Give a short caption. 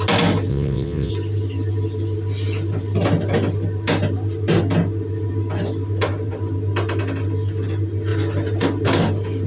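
Small plastic waste bin knocking and clattering against a ceramic bathroom sink as it is handled, a string of sharp knocks over a low steady hum.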